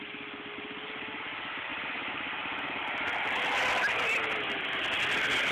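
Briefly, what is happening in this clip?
Mitsubishi Pajero 4x4 driving over a grass field, its engine growing louder as it approaches and passes close by.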